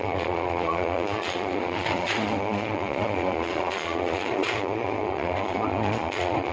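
A train running on rails: a steady rumble with irregular sharp clicks.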